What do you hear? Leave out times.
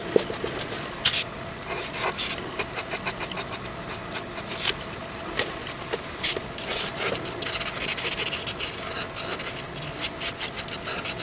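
Metallic permanent marker tip scratching across a chalky painted paper surface in many short, uneven strokes as swirls are drawn; the chalky surface drags on the tip and makes it hard to draw on.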